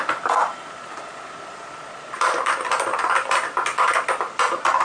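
Typing on a wired retro-style mechanical keyboard: a brief burst of keystrokes, a pause of under two seconds, then a quick run of clacking keystrokes.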